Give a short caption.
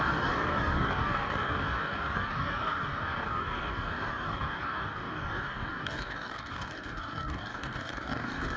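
Motorcycle running steadily at road speed on a wet road, its engine mixed with wind and tyre noise.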